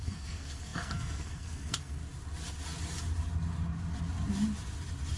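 Plastic bag rustling as crumbly cottage cheese is shaken out of it into a stainless steel bowl, over a steady low hum, with two light clicks about one and two seconds in.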